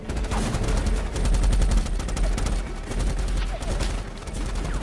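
Heavy automatic gunfire from many weapons at once, rapid shots running together without a break, over a constant low rumble.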